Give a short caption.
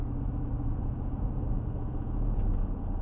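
Steady road and engine noise inside a moving car: a continuous low rumble with a faint engine hum underneath.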